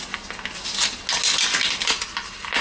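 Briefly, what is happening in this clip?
Small folded paper instruction leaflet from a Kinder Surprise egg being unfolded by hand.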